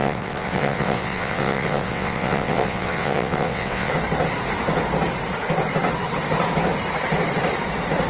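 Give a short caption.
Electric train crossing a steel truss railway bridge, its wheels clattering over the rail joints and the bridge deck.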